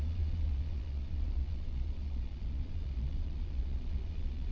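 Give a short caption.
Inside the cabin of a moving 1996 Acura Integra GSR.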